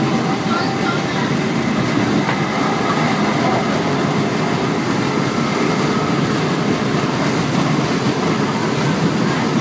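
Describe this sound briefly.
Class 323 electric multiple unit running at speed, heard from inside the carriage: a steady rumble of wheels on rail.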